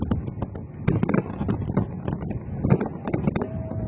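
Fireworks display: a rapid, irregular string of sharp bangs and crackles from aerial shells bursting, several a second.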